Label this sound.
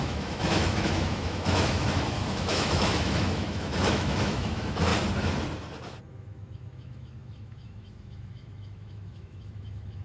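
freight train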